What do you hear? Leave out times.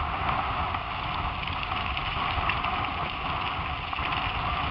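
Ride noise from a helmet-mounted camera on a mountain bike rolling along a dirt track: a steady rushing hiss over a low rumble, with many small rattles and ticks from the bumps.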